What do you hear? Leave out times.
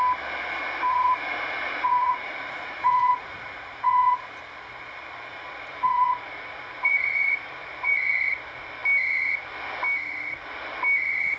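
CHU time signal station on 7850 kHz shortwave, heard in AM over steady static.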